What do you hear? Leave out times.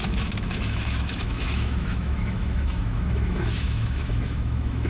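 Eating sounds of a man chewing a sandwich.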